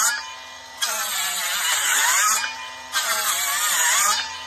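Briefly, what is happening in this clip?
Milwaukee cordless circular saw cutting into a tree stump in five or six short runs with brief pauses between them, its motor pitch dipping and recovering as the blade bites into the wood.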